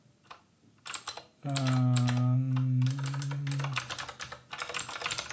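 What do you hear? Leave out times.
Rapid typing on a computer keyboard: quick runs of key clicks.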